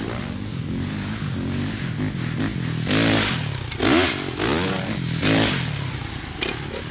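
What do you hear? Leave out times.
Motocross bike engines revving hard and backing off again and again.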